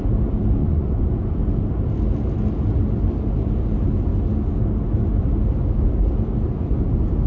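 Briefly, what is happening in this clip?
Steady low rumble of a car in motion, heard from inside the cabin: tyre and road noise with the engine underneath, holding even at highway speed.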